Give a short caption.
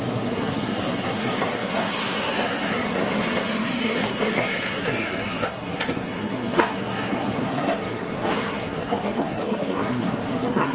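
Steady mechanical rumble with a low hum, broken by frequent irregular clicks and clattering knocks.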